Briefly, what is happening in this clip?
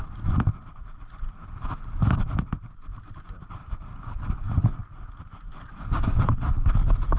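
Wind buffeting a body-worn microphone in uneven gusts, mixed with handling noise from cranking a large saltwater spinning reel during a popper retrieve.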